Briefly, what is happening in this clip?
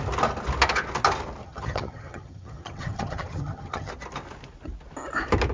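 Handling noises from behind a car dashboard: rustling, scraping and irregular clicks and knocks as a speedometer cable is worked into the back of a speedometer.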